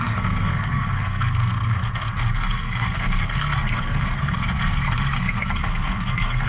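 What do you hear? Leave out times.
ATV engine running while under way.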